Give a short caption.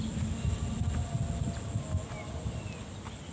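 Outdoor pond-side ambience: insects, such as crickets, droning steadily at a high pitch, with a few short bird chirps and irregular low rumbling thumps.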